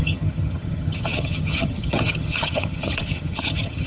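A hand leafing through a fanned deck of Warhammer Shadespire game cards: quiet, irregular card flicks and slides, coming more often from about a second in.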